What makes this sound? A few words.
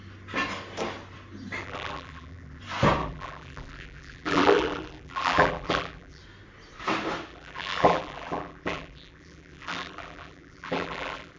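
knocking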